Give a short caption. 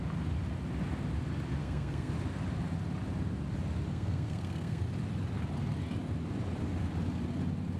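A long procession of motorcycles and trikes riding past in an unbroken stream, many engines running together as a steady low drone.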